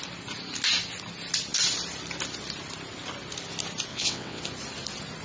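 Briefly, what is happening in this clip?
Sharp snaps and crackles from a small wood cooking fire and from bare feet stepping on dry leaves and twigs, over a low steady background.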